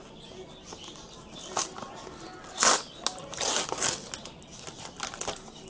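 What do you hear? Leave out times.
Paper wrapper of a shawarma wrap crinkling and tearing as it is peeled open by hand, in scattered rustles.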